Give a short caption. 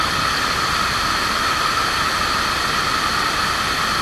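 Steady rushing of a waterfall, an even, unbroken hiss of falling water heard from a little way off.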